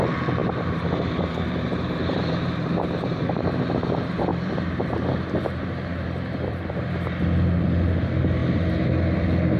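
Hovercraft's engines and twin ducted air propellers droning steadily as it runs over the water: a low hum made of several steady tones, growing louder about seven and a half seconds in.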